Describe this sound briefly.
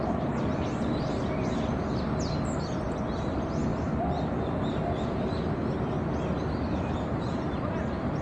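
Many small birds chirping in quick, high twitters over a steady background hiss of outdoor harbour ambience.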